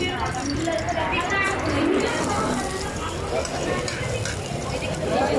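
Chopped onions sizzling in hot oil in a wok on a portable gas stove, with people's voices chattering around.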